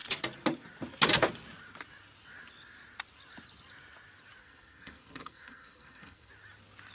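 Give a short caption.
Handling noises of a landing net and a netted channel catfish in a boat: rustling and knocking.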